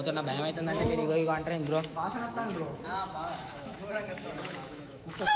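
Crickets chirping in a steady high-pitched trill, with men's voices talking over it and a short sharp call near the end.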